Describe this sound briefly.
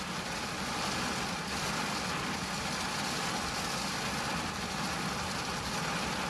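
Steady rain falling on a car's windshield and body, heard from inside the car: an even hiss with a low, dull drumming underneath.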